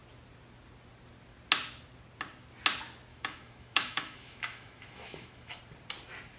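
Ratchet of a hand torque wrench clicking on the exhaust camshaft gear bolt of a 1.8T 20-valve engine as the bolt is tightened to its 48 foot-pound spec: a string of sharp, irregular clicks, about one to two a second, starting about one and a half seconds in and ending near the end.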